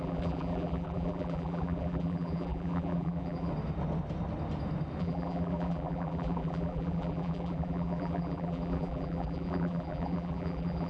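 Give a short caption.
Cabin noise inside a moving electric commuter train at speed: a steady rumble of wheels on the rails with a low hum.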